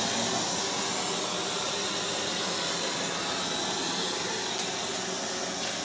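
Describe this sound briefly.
Portable butane gas torch burning with a steady hiss as its flame is played over a plucked chicken to singe the skin.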